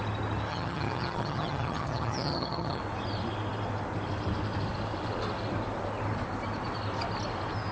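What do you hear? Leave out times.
Open-air ambience.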